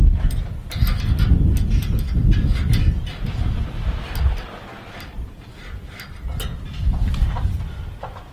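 Uneven low rumble, loudest in the first half and again about six and a half seconds in, with scattered light clicks and taps from steel rudder parts being handled.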